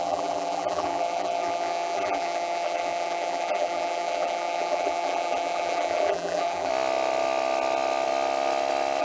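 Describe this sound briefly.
Small gas engine of a homemade motorized bicycle running while the bike is ridden.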